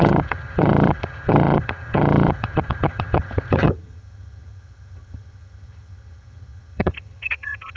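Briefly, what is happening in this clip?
Analog long-distance telephone line audio from 1976.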